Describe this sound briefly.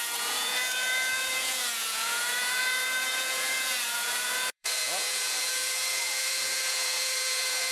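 Three power tools in turn on wood. First an electric chainsaw runs steadily.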